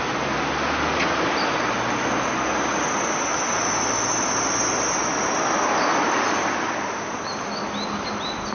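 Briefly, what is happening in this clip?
Steady high-pitched insect drone from the trees over a wash of road traffic.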